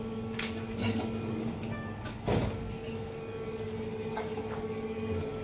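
Plastic injection moulding machine running with a steady hum, with sharp knocks and clacks as moulded parts are pulled from the mould and handled; the loudest knock comes about two and a half seconds in.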